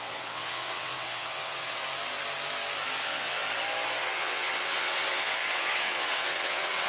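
Tractor engine running hard under heavy pulling load, its pitch wavering slightly and the sound slowly growing louder.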